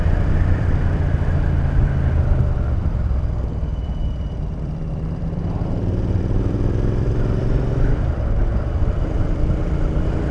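Royal Enfield Interceptor 650's parallel-twin engine running under way, heard from the rider's position. It eases off about three and a half seconds in, then pulls again with its pitch rising.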